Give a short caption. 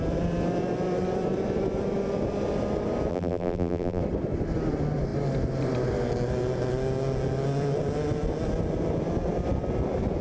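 Yamaha KT100 two-stroke racing kart engine heard close up onboard at race pace. Its pitch climbs as it accelerates and drops off as the driver lifts for corners, several times over.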